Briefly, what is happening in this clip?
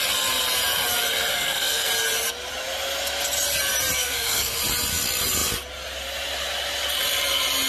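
Hitachi angle grinder with a cut-off wheel cutting through the steel mounting tabs of a chrome motorcycle fender. A steady motor whine over harsh grinding, its pitch sagging and recovering as the disc bites into the metal, with a few abrupt breaks.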